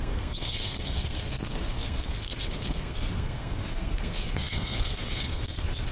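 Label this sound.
dried rosebuds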